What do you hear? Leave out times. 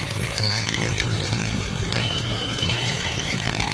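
Steady low rumble of idling traffic, with the engine of a city bus running close alongside.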